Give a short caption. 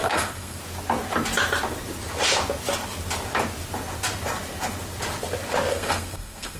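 Metal clinks and scrapes of a spanner working steel hydraulic hose fittings into a hydraulic valve block.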